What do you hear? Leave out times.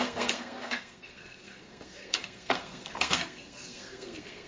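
Craft supplies handled on a tabletop.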